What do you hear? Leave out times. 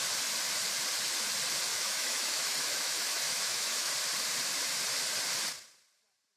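Manoa Falls, a tall narrow waterfall, pouring into its plunge pool.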